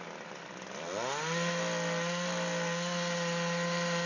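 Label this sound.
pole saw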